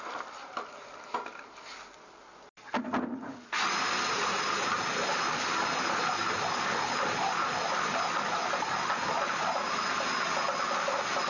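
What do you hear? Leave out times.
Electric drill driving a flexible-shaft drain cleaner, running steadily while the spinning shaft works inside a blocked urinal drain pipe.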